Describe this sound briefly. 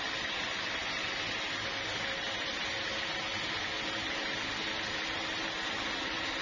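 Sawmill machinery running steadily while sawing teak: an even mechanical drone with a steady high whine.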